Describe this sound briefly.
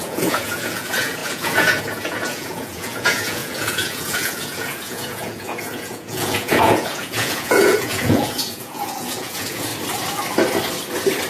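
Stainless-steel plates, bowls and a pot clinking and clattering as they are washed and stacked at a kitchen sink, over the steady sound of the tap running. Loud clanks stand out here and there.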